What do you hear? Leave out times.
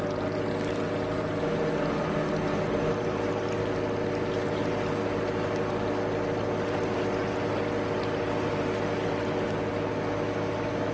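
Steady diesel engine drone of a passing river ship, a low hum made of several steady tones over a rushing haze.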